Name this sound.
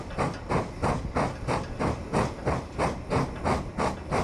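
steam locomotive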